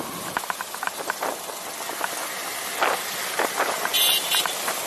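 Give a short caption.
Road noise heard from a small motorbike on the move through traffic: a steady rushing hiss with many short clicks and rattles throughout.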